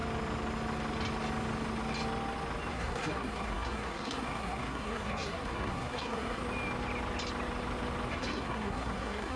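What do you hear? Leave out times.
A vehicle engine running steadily at idle, its hum holding even with a slight drift in pitch, and a few faint clicks over it.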